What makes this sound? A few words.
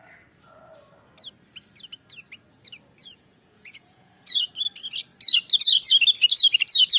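white-eye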